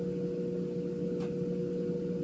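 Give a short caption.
MidNite Solar "The One" all-in-one inverter humming steadily under a load of several thousand watts, a low hum made of a few fixed tones.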